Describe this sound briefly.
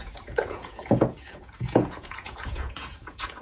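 German Shepherd dogs eating small pieces of food off a tabletop.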